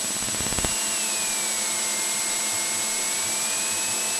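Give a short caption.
Aircraft VHF radio heard through the headset intercom.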